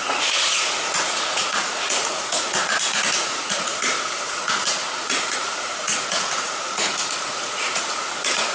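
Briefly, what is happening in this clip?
Typing on a laptop keyboard: irregular keystrokes in short quick runs.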